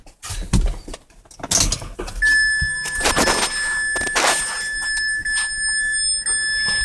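Key clicking in the ignition of a 2004 Mazda6, then from about two and a half seconds in the dashboard warning chime sounds as one steady high beep, with a few more knocks from handling the key.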